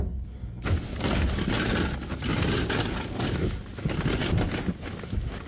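Plastic and paper bags rustling and crinkling as hands rummage through rubbish in a metal waste bin, with an occasional knock, the loudest about four seconds in.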